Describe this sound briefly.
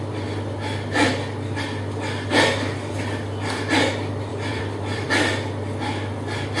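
A man breathing hard and fast in short forceful puffs, in a quick regular rhythm, from the strain of rapid push-ups late in a flat-out one-minute set. A low steady hum runs underneath.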